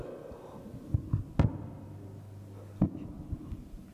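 A few short, low thumps and knocks on a microphone, about four in the first half and one near the end, with a steady low electrical hum in between.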